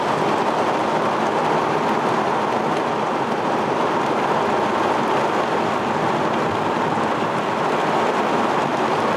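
Heavy rain pouring down in a thunderstorm, a steady, even hiss of downpour with no break.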